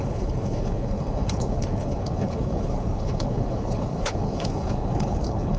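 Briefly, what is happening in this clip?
Steady road and engine rumble heard inside a car driving on a wet highway, with scattered sharp ticks of precipitation hitting the car.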